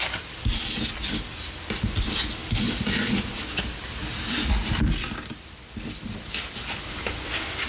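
Tarot cards being handled: cards drawn from the deck, sliding against each other and laid on the table, with a few soft thumps, the loudest about four and a half seconds in.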